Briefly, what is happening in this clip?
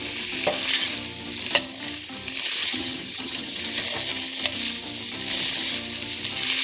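Thin-sliced sirloin steak sizzling in hot sunflower oil in a stainless steel skillet, a steady sizzle.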